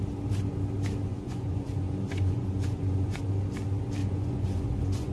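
Wet squelching and plastic-glove rustling as a gloved hand squeezes spiced minced beef onto a seekh kabab skewer, about two squeezes a second, over a steady low hum.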